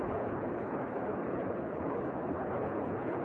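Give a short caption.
Jet noise from a Sukhoi Su-35 fighter's twin turbofan engines as it flies overhead.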